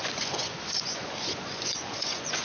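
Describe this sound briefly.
Wet mud being smeared and scraped onto a wall with a flat hand-held scraper, in short irregular scraping strokes.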